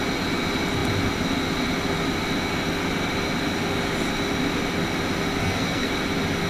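Steady background noise with no speech: an even hiss with a faint hum and a few thin steady tones running through it, the room tone of the narrator's microphone.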